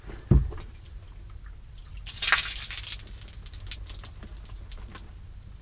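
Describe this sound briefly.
Water pouring and splashing out of a waterlogged rubber boot as it is tipped up and emptied.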